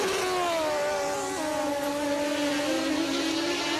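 Top fuel Kawasaki dirt drag motorcycle launching: its engine jumps abruptly to a high-revving note and holds it, the pitch falling slightly over the next few seconds.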